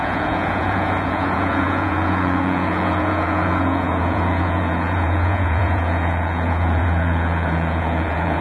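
Steady jet-engine drone of a three-engined McDonnell Douglas MD-11 taxiing in, with a deep hum that swells in the second half.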